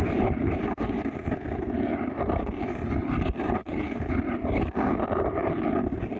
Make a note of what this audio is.
Sound effects > Other
I used the Jez Riley French 'Ecoutic' contact microphone with probe. I inserted the probe into the core of an apple and used my fingernails to make the sound.
Contact, friction, Mic, movement, scrathing